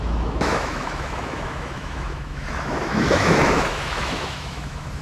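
Small waves washing onto the beach in a steady rush. About three seconds in a louder swish swells and fades, as a surf-casting rod is swung through a cast.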